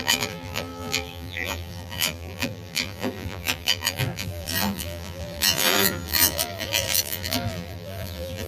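Spanner and metal fittings clicking and clinking as a mechanic works a fitting on a tractor's engine housing. Irregular sharp clicks throughout, with a short louder rasp about five and a half seconds in.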